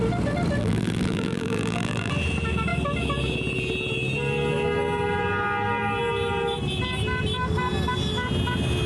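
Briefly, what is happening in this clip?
A dense stream of touring motorcycles riding past close by, many engines running together, with horns tooting.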